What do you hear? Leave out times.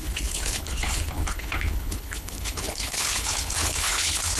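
Close-miked handling sounds of crisp roasted seaweed sheets crackling and rustling as they are picked up and wrapped around stir-fried instant noodles.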